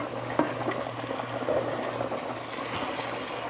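Pot of pasta water boiling on the stove, with a spatula knocking and scraping against a skillet of browned ground beef being stirred: sharp knocks near the start, about half a second in, and near the end, over a steady low hum.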